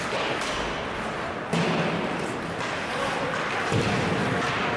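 Ice hockey play on an indoor rink: several sharp knocks of puck and sticks against the ice and boards over a steady hiss, the loudest a little under two seconds in.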